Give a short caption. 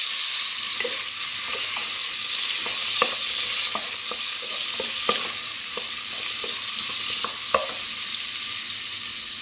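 Sliced shallots and garlic sizzling as they are sautéed in a stainless steel pot, a steady frying hiss.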